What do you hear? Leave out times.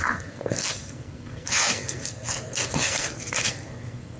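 Eating sounds.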